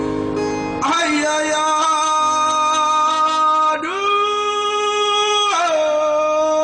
Ketagalan Boulevard, Taipei - Protest
Ketagalan BoulevardTaiwan aborigines protest, Aboriginal singer, Sony ECM-MS907, Sony Hi-MD MZ-RH1